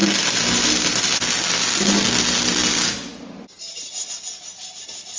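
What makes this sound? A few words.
welder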